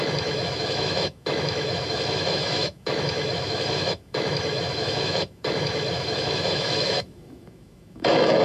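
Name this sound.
static noise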